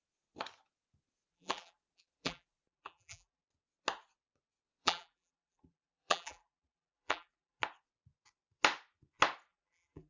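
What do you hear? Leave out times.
Kitchen knife chopping a bar of chocolate on a cutting mat.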